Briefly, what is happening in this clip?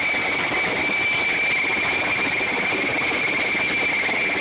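Sikorsky S-64 Skycrane heavy-lift helicopter hovering close by: a loud, steady high turbine whine over a dense rush of rotor noise.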